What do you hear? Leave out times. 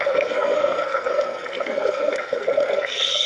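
Scuba diver breathing through a regulator underwater.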